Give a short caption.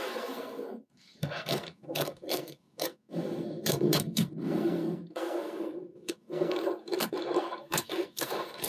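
Small magnetic balls clicking as they snap onto one another, in quick runs of sharp clicks, with stretches of dense rattling as rows and sheets of balls are handled and slide against each other.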